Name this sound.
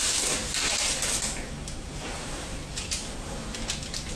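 piping bag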